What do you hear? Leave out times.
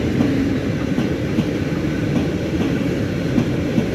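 Empty double-deck car-transporter freight wagons rolling past, their wheels clattering and rumbling steadily over the rails.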